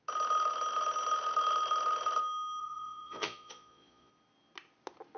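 Western Electric 2565 desk telephone's bell ringing for about two seconds on a ring cycle, then ringing out. The handset comes off the hook with a clack, a few clicks follow, and steady dial tone comes on near the end.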